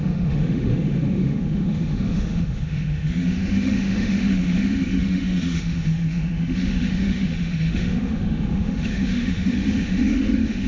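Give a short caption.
Wind rushing over an action camera's microphone while skiing downhill, with skis running on packed snow. A low droning hum steps slowly up and down in pitch throughout.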